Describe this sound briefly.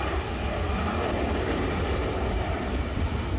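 Airbus A320-214's CFM56 turbofan engines at takeoff power as the airliner accelerates down the runway and lifts off: a steady high whine over a deep rumble.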